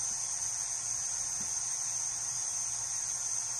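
Vertical multistage booster pump running steadily, giving a high-pitched hiss-like whine over a faint low hum. It is pump number 2 of a two-pump set, cut in automatically by a pressure switch when system pressure fell.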